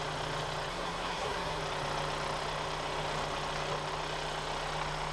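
A Massey Ferguson 1700E-series compact tractor's diesel engine running steadily, heard from inside the cab.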